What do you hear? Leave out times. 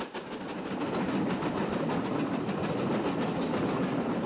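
Steam-hauled passenger train passing close beneath.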